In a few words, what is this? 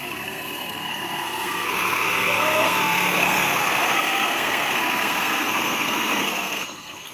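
tractor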